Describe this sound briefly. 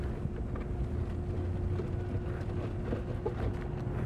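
Brown paper bags and plastic water bottles handled in a car's cargo area, with light rustles and clicks over a steady low rumble and a constant hum.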